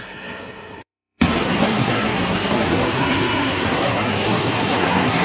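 A faint steady hum, a brief dropout, then a loud steady rushing noise of food-processing machinery running.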